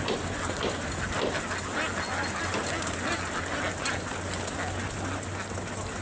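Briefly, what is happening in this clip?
A large flock of domestic ducks quacking and calling together, a dense continuous chatter of many short calls, as they are moved off a duck boat onto a rice field.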